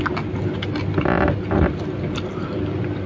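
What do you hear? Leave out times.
Close-up eating sounds: a man chewing and biting mouthfuls of nasi lemak, with short clicks and scrapes of a plastic spoon scooping rice off its paper wrapping.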